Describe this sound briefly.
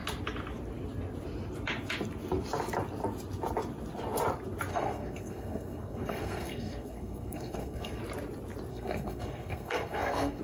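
Dogs licking and nosing at empty plates on a table, the plates clinking and scraping now and then, with a few sharper knocks.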